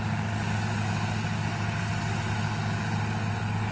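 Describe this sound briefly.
CLAAS Crop Tiger 30 combine harvester running steadily while cutting rice, its engine and machinery making a loud, even drone.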